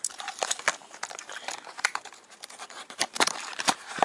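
A small cardboard blind box and the plastic bag inside it being handled: scattered crinkles, crackles and small clicks, irregular and brief.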